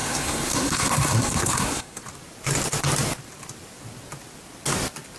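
Computer keyboard typing: a quick run of keystrokes for about two seconds, a shorter run about two and a half seconds in, and one brief burst of keys near the end.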